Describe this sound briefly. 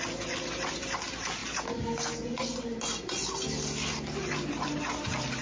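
Wire whisk stirring a thick, creamy sauce in a stainless steel bowl: a run of quick, irregular clicks and scrapes of the wires against the metal.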